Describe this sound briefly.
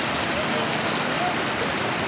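Mill Creek running high and fast over boulders: a steady rush of whitewater, with a few faint ticks.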